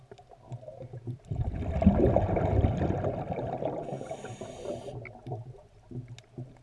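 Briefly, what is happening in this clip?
Scuba diver breathing through a regulator underwater.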